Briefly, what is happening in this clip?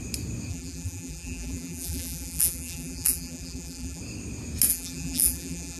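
Kaneshin No. 35E steel bonsai scissors worked open and shut, the blades snapping with sharp clicks, mostly in pairs.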